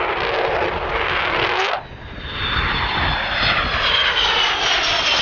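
Avro Vulcan B2's four Rolls-Royce Olympus jet engines running during a display pass, with a tone sliding down in pitch. A sharp click about one and a half seconds in, where the sound briefly dips, then the engines return with a high whine that falls slowly in pitch.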